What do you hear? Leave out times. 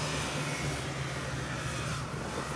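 Ford F-150 pickup's engine held near wide-open throttle in a burnout, its rear wheel spinning on wet plywood and mud.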